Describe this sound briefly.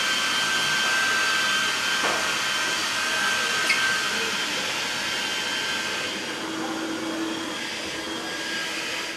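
Hair dryer running steadily with a high whine.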